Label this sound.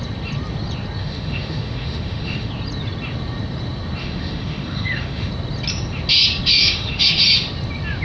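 francolin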